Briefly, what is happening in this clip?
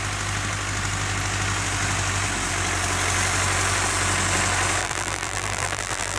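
Ursus tractor's diesel engine running steadily under load while pulling a plough, growing louder as the tractor comes close past.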